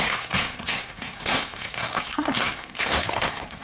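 Thin clear plastic bag crinkling in short, irregular rustles as a bagged plastic model-kit runner is picked up and handled.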